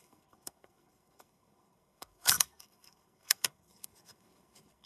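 Mechanical clicks and snaps from a Rolleiflex 2.8F's waist-level finder hood being worked: a few light ticks, a loud cluster of clicks about halfway through, then two sharp clicks close together as the flip-up magnifier lens comes into place.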